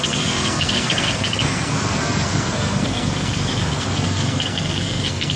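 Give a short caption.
Outdoor ambience.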